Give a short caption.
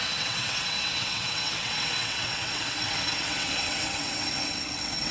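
A Van's RV-10's piston engine and propeller running at taxi power, the sound changing abruptly at edits.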